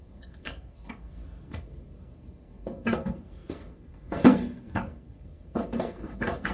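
Crankshaft and its gear knocking against the cast-iron crankcase of a McCormick-Deering type M 3 hp engine as it is worked out through the side opening: a series of metal clunks, the loudest about four and a half seconds in.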